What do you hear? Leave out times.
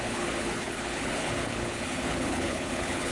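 Morbark tub grinder running under load: its diesel engine and the turning tub grinding brush and wood debris make a steady, heavy mechanical din.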